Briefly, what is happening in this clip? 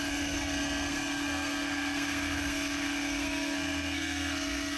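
Roban scale Bell 429 radio-controlled model helicopter in flight: a steady whine from its rotors and drivetrain, dipping and rising in pitch several times as it manoeuvres.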